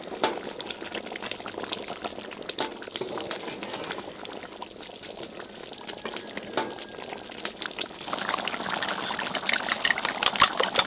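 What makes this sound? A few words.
boiling sauce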